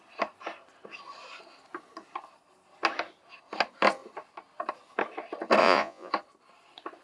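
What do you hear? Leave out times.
Clicks, knocks and rubbing of metal and plastic telescope parts being handled as the old focuser is worked loose and removed from the rear of a Celestron EdgeHD 11" telescope. Irregular sharp clicks throughout.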